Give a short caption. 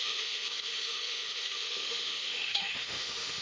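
Onion, garlic and ginger paste frying in hot oil in a pressure cooker, a steady sizzle as it is stirred with a steel ladle.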